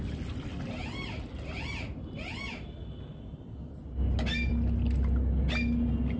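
Milk poured into an aluminium kadai, then a steel ladle stirring it and clicking against the pan about every second, over a low steady rumble that starts about four seconds in. A bird calls three times in the first half.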